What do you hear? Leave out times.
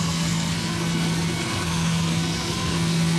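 Jet engines of a Surinam Airways Airbus airliner running at idle as it taxis slowly past. A steady loud drone.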